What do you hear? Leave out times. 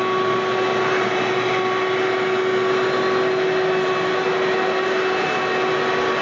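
Ridgid WD1450 14-gallon wet/dry shop vacuum running steadily, pulling air through a carpet nozzle on its hose. A steady whine sits over the rushing of the airflow.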